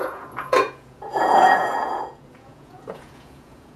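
Stainless steel saucepan and wooden spoon handled on a gas stove: a sharp knock just under a second in, then a ringing metallic scrape lasting about a second.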